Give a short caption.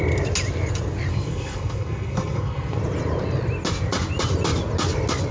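Small birds chirping over a steady low outdoor rumble.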